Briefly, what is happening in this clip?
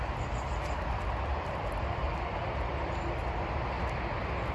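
A steady rushing noise with a deep rumble underneath.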